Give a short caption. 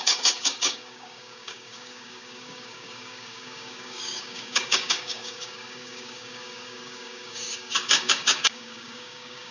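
Cordless impact driver driving screws into pine boards.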